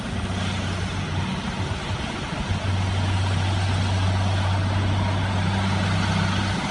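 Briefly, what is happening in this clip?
Massey Ferguson 6290 tractor running under way, pulling a Krone Comprima round baler-wrapper.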